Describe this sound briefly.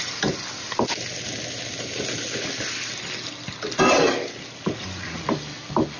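Chopped onions frying in oil in a non-stick kadai, sizzling, while a wooden spatula stirs and knocks against the pan.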